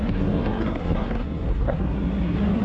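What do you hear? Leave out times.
Side-by-side UTV engine running under changing throttle while driving on sand, its pitch rising and falling repeatedly.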